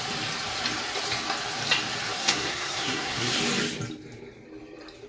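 Bathroom sink tap running with hands being washed under the stream; the water stops about four seconds in, and a few faint clicks follow.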